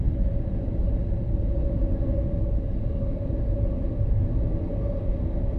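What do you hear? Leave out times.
Class 69 electric multiple unit running along the line, heard from the driver's cab.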